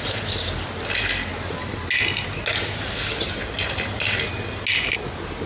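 A wooden slotted ladle scraping and knocking against a clay pot and clay plate as fried asafoetida lumps are scooped out of hot oil. A handful of short sharp knocks and scrapes, the loudest just before four and a half seconds in.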